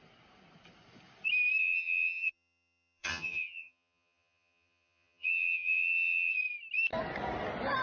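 A golden retriever blowing a plastic whistle held in its mouth: two steady, shrill toots, each about a second long, with a sharp click and a short peep between them. Near the end, crowd chatter starts.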